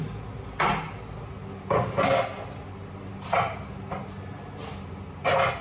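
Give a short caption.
Dishes and utensils knocking at a kitchen sink: about seven sharp clinks and knocks, spaced irregularly.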